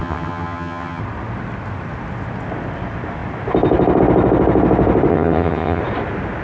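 Hydraulic concrete breaker on a Mantis demolition machine hammering the concrete top of a smokestack, heard from far below. About three and a half seconds in, a rapid run of about ten blows a second starts suddenly, lasts about two seconds and fades out, over a steady low rumble.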